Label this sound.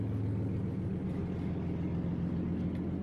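boat engine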